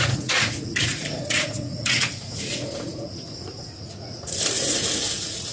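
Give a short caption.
Molten aluminum pouring from a crucible into a termite colony packed in a steel bucket, hissing and crackling with scattered sharp pops.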